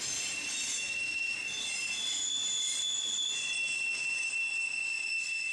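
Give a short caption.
Double-stack intermodal freight cars rolling past close by: a steady rumble of steel wheels on rail.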